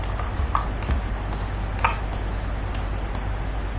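Scattered faint clicks of a computer mouse and keyboard as vertices are selected and moved, irregular and a dozen or so over a few seconds, over a low steady hum.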